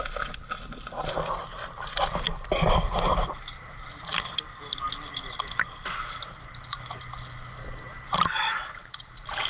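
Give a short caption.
Underwater sound heard through a submerged camera in murky canal water: scattered knocks, clicks and scraping.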